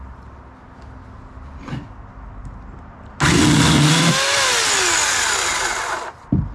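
A small electric chainsaw starts suddenly about halfway through and cuts into a branch. It runs loudly for about a second, then winds down with a falling whine after the trigger is let go. A short thump follows just after.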